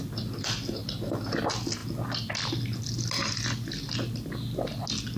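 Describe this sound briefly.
A person eating instant noodles close to the microphone: slurping strands and chewing, with many small wet mouth clicks.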